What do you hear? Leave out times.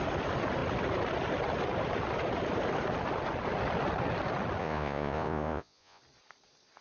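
Loud, steady rush of wind and road noise from a vehicle driving along a road, with no clear engine note.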